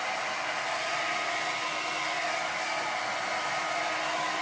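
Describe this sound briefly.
Handheld hair dryer running steadily on a constant whir with a steady hum, blowing on a freshly painted wooden sign to dry the paint.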